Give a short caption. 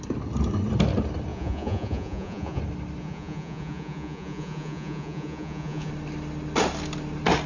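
Rear-loader garbage truck engine idling with a steady hum. Early on, a plastic wheeled trash cart clatters and knocks as it is emptied into the hopper and set down.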